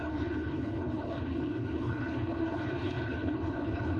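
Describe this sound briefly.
Lockheed Martin F-35 Lightning's single F135 turbofan engine running at flying power, a steady low jet rumble with a faint whine held above it.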